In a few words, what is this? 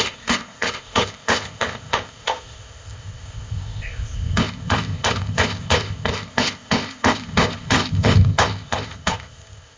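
chisel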